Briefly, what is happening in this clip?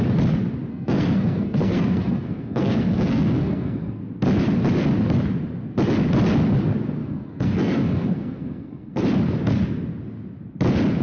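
Professional aerial fireworks display.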